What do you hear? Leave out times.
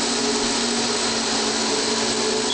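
Home-built X8 multirotor, a quadcopter frame fitted with eight brushless motors on four arms, hovering: a steady, loud motor-and-propeller buzz whose pitch drifts slightly up and down as the motors hold it in the air.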